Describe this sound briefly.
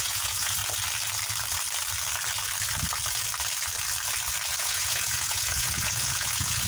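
A water stream from a hose pipe pouring and splattering steadily onto a person bathing and the ground, a continuous hissing spray.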